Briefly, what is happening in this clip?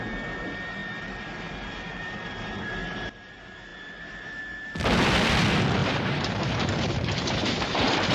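Jet engine roaring with a steady high whine, which the uploader believes was recorded from a de Havilland Vampire revving up.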